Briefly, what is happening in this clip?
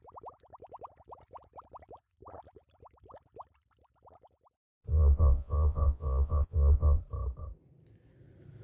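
Frog calls: a rapid trill of short rising pulses.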